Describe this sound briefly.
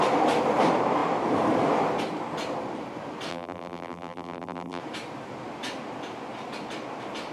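Fukuoka City Subway 1000N series train heard from inside the car while running, wheels clicking over rail joints.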